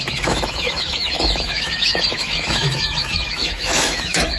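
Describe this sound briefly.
A crowd of newly hatched chicks peeping continuously, many high-pitched cheeps overlapping, with a few short knocks and rustles.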